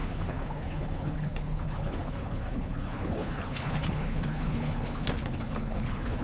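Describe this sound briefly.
Small boat's outboard motor idling, a steady low hum, under wind on the microphone and water lapping.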